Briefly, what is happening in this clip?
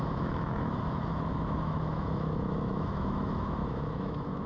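Dirt bike engine running steadily while riding, heard from on the bike with wind noise on the microphone.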